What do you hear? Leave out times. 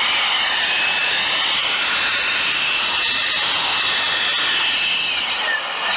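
Makita 14.4 V cordless blower running at full power: a loud, steady rush of air over a high, slightly wavering motor whine.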